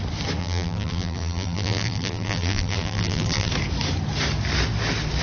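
Fallen autumn leaves rustling and crunching underfoot, a quick run of crackly steps through the leaf litter, over a steady low wind rumble on the microphone.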